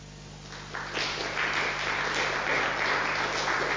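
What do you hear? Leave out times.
Audience applauding.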